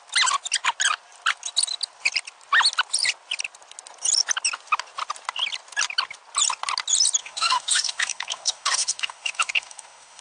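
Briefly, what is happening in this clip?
Irregular small wet clicks, smacks and crunches of people eating durian flesh close by, mixed with the scrape and crack of a knife working open spiky durian husks.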